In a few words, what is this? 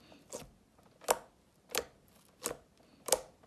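slime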